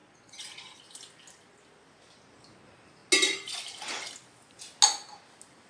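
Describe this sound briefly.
Water poured from a tumbler into an aluminium pressure cooker full of cut vegetables, in several short pours.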